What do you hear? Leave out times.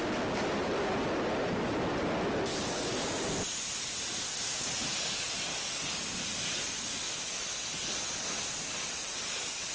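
Zillertalbahn narrow-gauge 0-6-2 tank steam locomotive getting under way with its cylinder drain cocks open, steam hissing out loudly and steadily.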